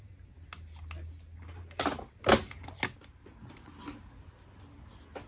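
Light knocks and clicks from plastic toy pieces and dough tubs being handled on a table, the loudest three close together about two to three seconds in.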